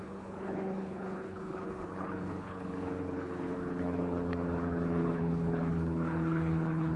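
An engine drones steadily and grows gradually louder, its pitch slowly falling.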